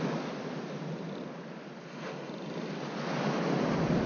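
Sea surf washing on the beach, a steady rush that swells louder about three seconds in as a wave comes in.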